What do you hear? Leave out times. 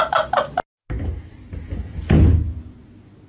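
Cats scuffling.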